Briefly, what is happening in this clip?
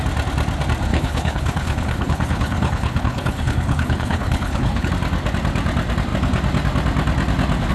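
John Deere Model A tractor's two-cylinder engine running at a steady speed while the tractor is driven, with an even, rapid exhaust beat.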